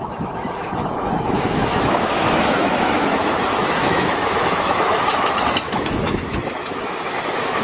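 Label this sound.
passenger train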